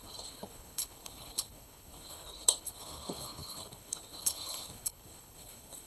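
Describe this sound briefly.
Light, scattered clicks and taps as a paintbrush and a small paint cup are handled on a hard tabletop, over faint room hiss.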